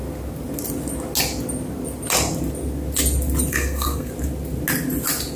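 Soft, sticky clicks and pops of slime being squeezed by hand out of a plastic tub, a handful of sharp pops over faint squishing, the loudest about two seconds in.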